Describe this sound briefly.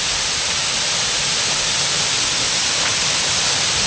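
Steady rushing of a multi-tiered waterfall, water pouring over rock ledges into a pool, growing slightly louder.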